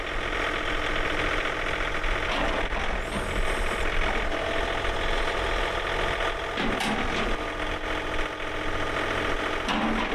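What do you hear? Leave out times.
John Deere 3039R compact tractor's diesel engine running steadily while the front loader is worked.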